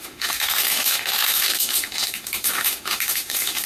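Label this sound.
foil wrapper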